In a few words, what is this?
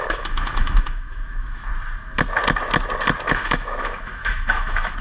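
paintball marker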